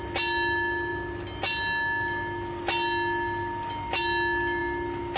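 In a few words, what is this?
level crossing bell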